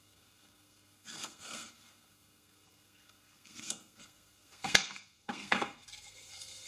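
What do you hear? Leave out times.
Scattered light knocks, taps and scrapes of wooden boards and hand tools being handled on a wooden workbench.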